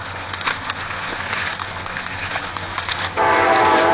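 Dry soybean plants rustling and crackling as someone pushes through them on foot. Almost three and a half seconds in, a horn sounds one steady, loud blast that holds for nearly two seconds.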